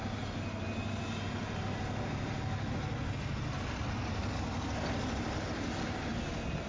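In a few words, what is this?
excavator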